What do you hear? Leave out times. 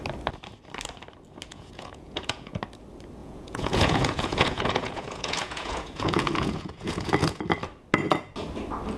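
Plastic food packaging crinkling and rustling as it is handled and opened, including a meal-kit bag and a plastic sauce pouch. It comes in two busy bouts with a quieter stretch between, with light knocks mixed in.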